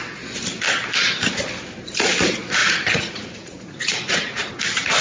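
A deck of oracle cards being shuffled by hand: a run of quick flicks and snaps of card against card, several a second.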